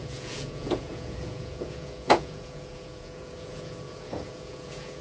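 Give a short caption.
Scattered sharp clicks and knocks of plastic TV parts being handled and fitted during reassembly.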